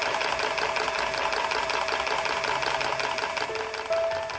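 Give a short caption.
Small wooden blacksmith automaton's mechanism running with a rapid, even clicking and a steady whine, sounding like a sewing machine.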